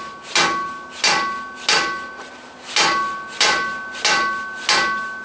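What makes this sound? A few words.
hammer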